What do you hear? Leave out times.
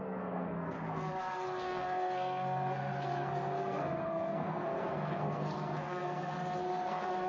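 Several endurance racing car engines running hard at once through a corner, their notes overlapping and stepping up and down in pitch with gear changes.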